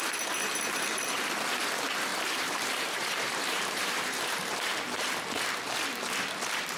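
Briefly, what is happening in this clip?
Audience and performers applauding.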